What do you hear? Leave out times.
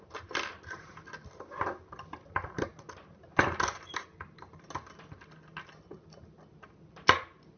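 Metal handcuffs and their key being handled: irregular metallic clinks, rattles and ratchet clicks as the cuffs are worked and unlocked.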